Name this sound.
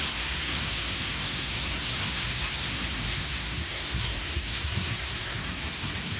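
rustling tabs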